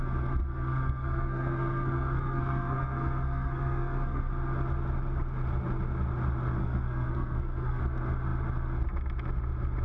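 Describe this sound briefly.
Car engine droning steadily inside the cabin over low road rumble while driving.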